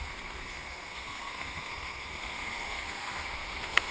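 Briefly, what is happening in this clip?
Steady rush of flooded whitewater rapids heard from a kayak.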